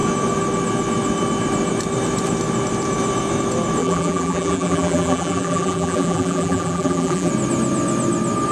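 Bell 206 JetRanger helicopter running on the ground, heard from inside the cabin. The Allison 250 turboshaft engine gives a steady high whine over a loud, constant rush, and the whine edges slightly higher near the end.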